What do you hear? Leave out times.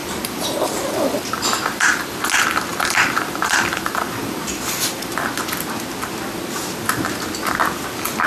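A small dog gnawing at a walnut in its shell: sharp cracks and crunches of the shell come in short clusters.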